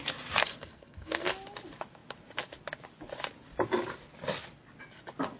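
Paper seed packets rustling and crinkling as they are handled and shuffled on a table, with scattered light clicks and taps.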